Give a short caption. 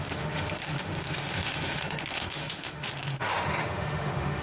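A plastic-foil powder sachet crinkling and crackling as it is handled and emptied.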